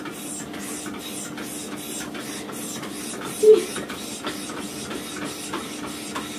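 Mini stepper being pumped steadily, its pedals and cylinders making a rhythmic swish-and-click about three times a second. A short vocal sound cuts in once a little past halfway.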